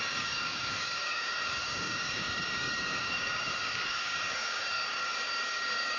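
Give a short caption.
Jet engine of a CSX rail-mounted jet snowblower running steadily: a loud, high-pitched whine over a rushing hiss.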